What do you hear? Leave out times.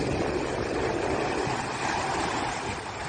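Surf.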